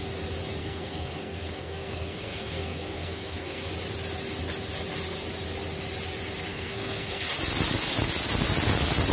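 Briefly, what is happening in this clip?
Aluminium pressure cooker on a gas stove letting off steam through its weighted valve. A faint hiss puffs in quick, growing pulses.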